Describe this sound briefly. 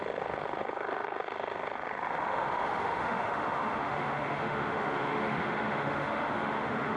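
Fire-rescue helicopter hovering, a steady rotor and turbine drone with an even buzz of blade tones that hardly changes in level.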